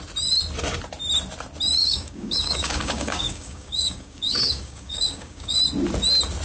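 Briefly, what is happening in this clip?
A young pigeon squeaking.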